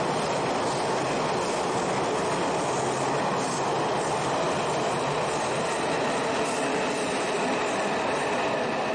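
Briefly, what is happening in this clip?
TRA push-pull Tze-Chiang express (E1000 series) running through an underground station without stopping.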